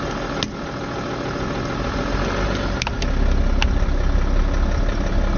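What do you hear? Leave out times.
BMW car's engine running at a slow crawl while its tyre bears down on a laptop, with repeated sharp cracks and snaps as the laptop's case gives way.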